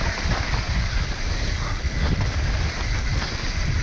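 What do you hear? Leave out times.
Wind rushing over the microphone with the rumble and rattle of a mountain bike descending a clay trail at speed.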